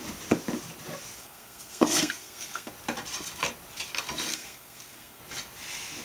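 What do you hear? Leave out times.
Gull-wing cardboard shoebox being opened and unpacked by hand: irregular knocks of the lid and flaps and rustling of the paper insert.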